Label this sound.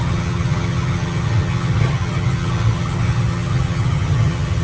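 diesel engine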